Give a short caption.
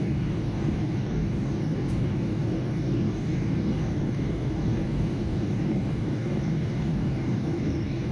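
Steady cabin noise inside a Boeing 737-800 airliner on descent: the constant low rush of airflow and the CFM56-7B turbofan engines, heard from a window seat over the wing.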